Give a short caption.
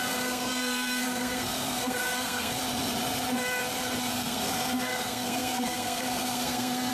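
CNC wood-carving router running.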